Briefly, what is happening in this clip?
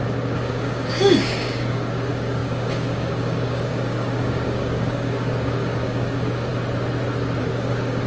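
Steady low hum of a bathroom exhaust fan.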